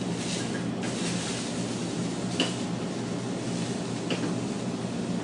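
Rockfish fillet searing in a hot non-stick pan, just turned onto its other side: a steady sizzle over a low steady hum, with a light click a little before halfway and another about three-quarters through.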